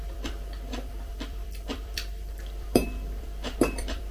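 A metal fork clinks against a glass bowl twice, with a short ring, about three seconds in and again just before four seconds. Before that come faint soft clicks of eating at the table.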